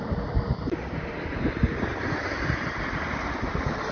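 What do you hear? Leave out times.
Electric trams passing on a curved track, two in turn. The first runs past close and loud with rail rumble and a steady whine.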